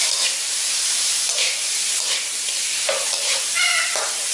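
Shell-on shrimp and garlic sizzling in a wok while a metal spatula stirs them, scraping and clinking against the pan about eight times, with a couple of short squeaky scrapes.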